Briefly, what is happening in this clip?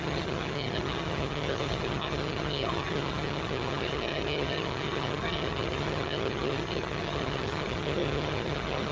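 Indistinct conversation among several people over a steady low hum of idling cars and passing road traffic.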